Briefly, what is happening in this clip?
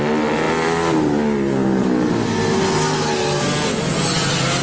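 Yamaha F1ZR two-stroke road-race motorcycles revving hard as they pass one after another.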